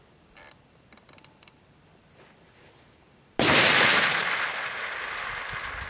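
A single long-range rifle shot about three and a half seconds in, its sharp report trailing off in a long echo that fades over about three seconds. A few faint clicks come before it.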